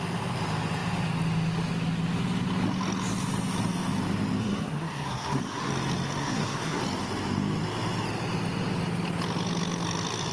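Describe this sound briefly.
Kubota diesel tractor engines working under load as front dozer blades push and level soil, a steady engine note throughout. A high whine rises and falls several times over it.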